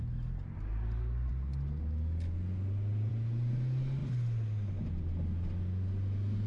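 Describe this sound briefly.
Turbocharged Honda B18B1 four-cylinder in an Acura Integra, heard from inside the cabin, accelerating through the gears. The revs climb and drop at each upshift.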